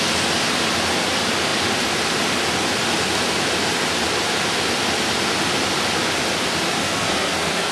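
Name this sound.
waterfall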